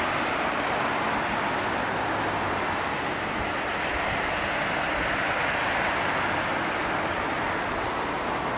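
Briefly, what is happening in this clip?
Steady rushing noise like running water, even in level, with no distinct train sound standing out of it.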